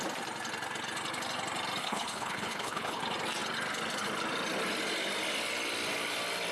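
Honda Lead 50 scooter's single-cylinder two-stroke engine running with a steady buzz, its pitch rising and falling in the second half as the throttle is worked.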